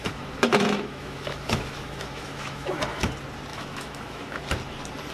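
Candy being pulled by hand over a hook: a handful of soft slaps and knocks at irregular intervals as the mass is thrown over and drawn back, the loudest about a second in, over a steady low machine hum.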